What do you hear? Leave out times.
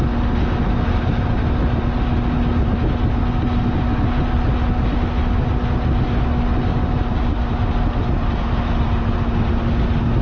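Yamaha Tracer 9 GT+ motorcycle's three-cylinder engine running at a steady highway cruise, heard from the rider's seat under wind and road noise.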